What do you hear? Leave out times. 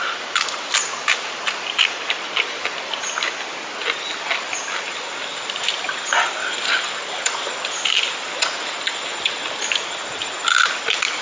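Small, sharp, irregular clicks and cracks of a cooked crab's shell being broken apart by hand and bitten.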